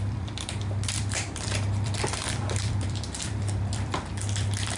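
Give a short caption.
Small clear plastic toy wrapper being crumpled and pulled open by hand.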